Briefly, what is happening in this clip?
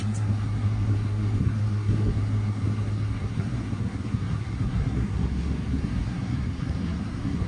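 Ram TRX pickup driving.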